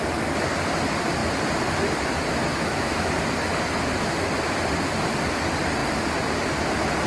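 River water rushing over a low weir and shallow rapids: a steady, even rush.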